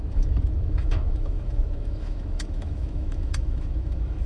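Car interior while driving: a steady low rumble of engine and road, with a few sharp clicks.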